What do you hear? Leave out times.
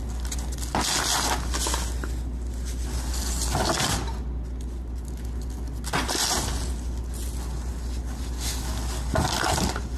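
A plastic bag of silicon carbide grit crinkling as it is handled, and loose grit crunching as it is pressed into wet JB Weld epoxy on a pistol grip. The sound comes in short, irregular bursts, about eight of them, with quieter gaps between.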